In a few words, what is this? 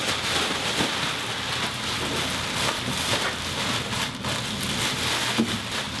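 plastic bag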